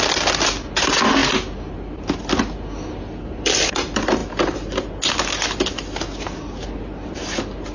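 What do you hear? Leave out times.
Plastic packaging crinkling and light clacks as baby toiletry bottles and packs are handled and set on the shelves of a plastic rolling cart, in irregular bursts with short pauses.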